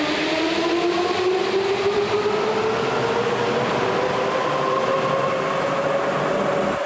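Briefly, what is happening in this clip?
Sapporo Municipal Subway 7000 series rubber-tyred train departing from an underground platform: the traction motors' whine rises steadily in pitch as it accelerates, over the rumble of the passing cars.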